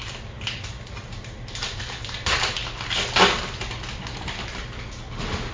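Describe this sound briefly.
Upper Deck hockey cards and their packs being handled.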